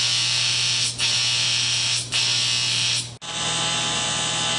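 Electric arc welding on an aluminum post and base plate: a steady buzzing hiss from the arc that breaks off briefly about one, two and three seconds in, and sounds duller after the last break.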